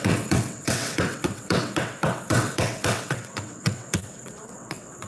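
Hands patting and slapping flour tortilla dough, a quick steady run of sharp pats, about three or four a second, that stops about three and a half seconds in.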